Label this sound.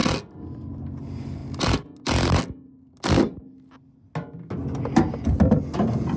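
power drill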